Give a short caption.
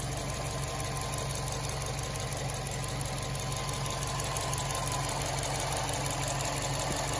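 2006 Subaru STI's turbocharged 2.5-litre flat-four idling steadily. It runs smoothly on cylinder four, its misfire cured by replacing fouled spark plugs.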